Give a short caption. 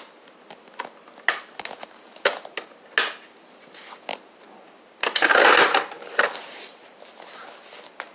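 Hot Wheels plastic playset being worked by hand: scattered clicks and knocks of its plastic parts and a toy car, with several louder rattling clatters.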